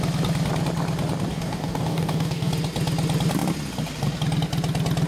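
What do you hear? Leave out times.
2006 Harley-Davidson Heritage Softail Standard's fuel-injected Twin Cam 88B V-twin idling with an even, loud beat through Samson true dual exhaust with fishtail tips, which are a little on the loud side.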